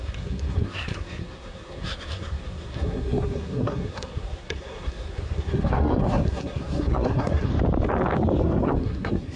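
Honey bees buzzing around open hives, growing louder from about five and a half seconds in, when bees fly close to the microphone.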